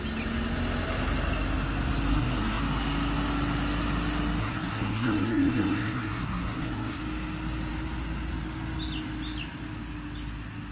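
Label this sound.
engine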